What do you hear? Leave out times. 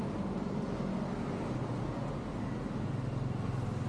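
Street traffic: a steady engine hum over road noise.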